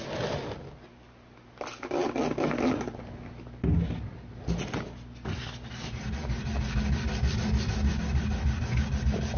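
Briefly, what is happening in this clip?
Sandpaper rubbed by hand over a steel hatchet head in fast back-and-forth strokes, smoothing the rough finish left by a 40-grit flap disc.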